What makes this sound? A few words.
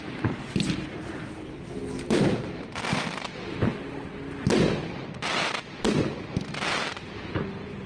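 fireworks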